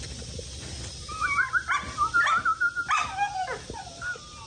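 American Bully puppies whining and yipping: a quick string of short, wavering high cries that starts about one and a half seconds in.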